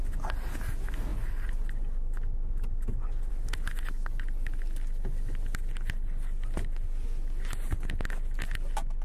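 Handling noise from a dropped phone being picked up and put back in its holder: scattered clicks and knocks, a cluster of them near the end. Under them runs a steady low rumble inside the cabin of a Honda Step WGN.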